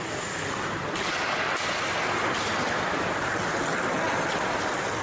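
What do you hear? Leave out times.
Ice hockey play.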